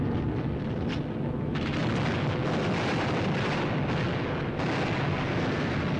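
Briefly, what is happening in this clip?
Old film soundtrack of aircraft engines droning through heavy noise.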